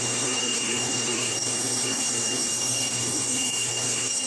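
Table saw with a Micro-Kerf40 thin-kerf blade running steadily at speed, the blade spinning clear of the work. The sound is an even motor hum with a thin high whine.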